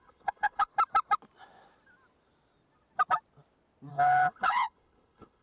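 Goose honking: a quick run of about six short clucks, a brief pause, two short notes, then a long low moan that breaks up into a higher honk.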